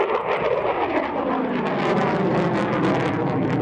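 Jet aircraft passing low overhead, its engine noise loud and rough with a crackle in the upper range. The pitch sweeps down over the first couple of seconds as it goes by.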